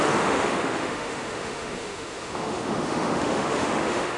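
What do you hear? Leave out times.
Ocean surf breaking and washing up the sand: two waves.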